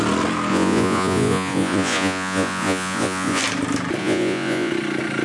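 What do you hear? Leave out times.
Trials motorcycle engine running at low revs while the bike is balanced in place.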